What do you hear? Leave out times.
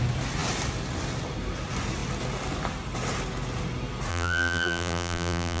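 Plastic shopping bag rustling faintly as fruit is taken out of it.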